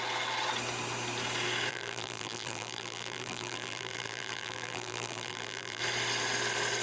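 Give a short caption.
Wood lathe motor running with a steady hum while a skew chisel cuts a walnut spindle.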